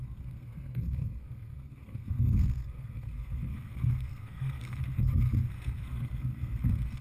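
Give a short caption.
Sliding-seat sculling boat being rowed at a steady pace.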